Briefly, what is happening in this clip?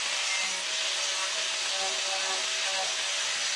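Angle grinder running steadily, its abrasive disc grinding and sanding the edges of a wooden cut-out: a constant motor whine under the rasp of wood being worn away.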